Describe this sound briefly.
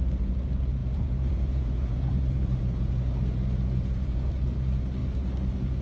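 A car's engine running steadily, heard from inside the cabin as the car drives through deep floodwater, with water washing against the front of the car.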